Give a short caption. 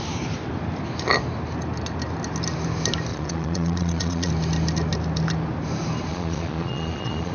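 Steady low hum of a vehicle engine running nearby.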